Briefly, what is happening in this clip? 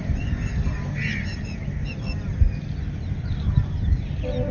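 Scattered bird calls and short chirps.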